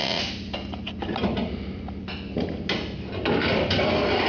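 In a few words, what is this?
welder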